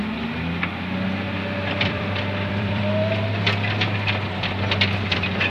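Wheel loader's diesel engine running, heard from inside the cab. The revs climb a little under half a second in, hold steady, and drop near the end, with rattling and clanking from the machine throughout.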